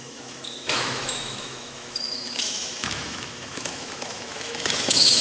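Basketball game in a large gym: a sudden loud knock about a second in, then sneakers squeaking on the hardwood court and the ball bouncing as players run up the floor, all echoing in the hall.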